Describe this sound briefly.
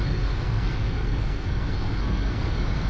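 Jet airliner's cabin noise at the window over the wing while taxiing: a steady low rumble of the engines and air, unchanging in level.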